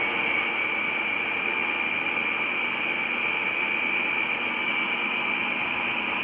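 Preethi Zodiac food processor motor running at speed, its blade beating egg whites and chopped garlic toward a white froth, with a steady high-pitched whine.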